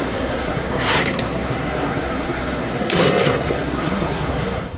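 Steady mechanical hum, with two brief knocks or rustles, one about a second in and a louder one about three seconds in.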